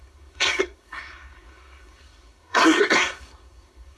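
A woman coughing close to the microphone: one short cough about half a second in, then a louder double cough a little before three seconds in, with a breath drawn between them.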